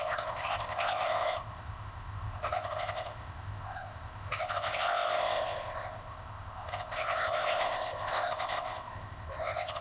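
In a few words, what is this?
turkey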